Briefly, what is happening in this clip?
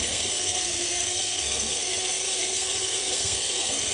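Handheld electric mixer running steadily, its beaters whipping cream in a glass bowl: an even motor whine over a hiss.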